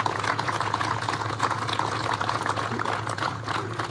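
Crowd applauding: a dense, steady patter of many hands clapping.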